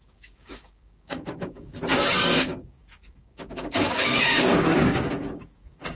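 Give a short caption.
A DeWalt cordless driver runs in four short bursts.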